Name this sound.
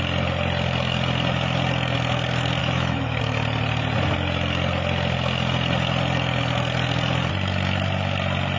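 tractor engine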